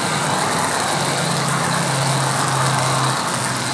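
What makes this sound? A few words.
aerosol can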